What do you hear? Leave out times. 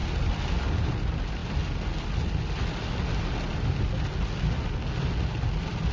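Heavy rain falling on a car's windscreen and roof, heard from inside the cabin, over a steady low rumble of the moving car on the wet road.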